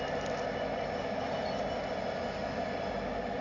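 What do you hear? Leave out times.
A pair of diesel locomotives rolls slowly through the yard, engines running, with steady high-pitched wheel squeal.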